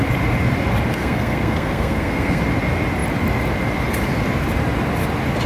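Steady street traffic noise, a low even rumble with a faint steady high tone above it.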